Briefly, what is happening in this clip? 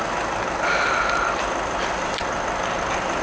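Steady background noise of distant traffic.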